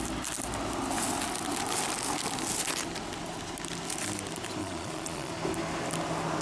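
Thin plastic bag and onigiri wrappers rustling and crinkling as they are handled, with a low steady hum underneath from about halfway through.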